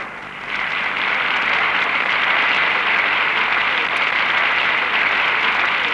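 Crowd applauding, a dense, even clapping that dips briefly about half a second in.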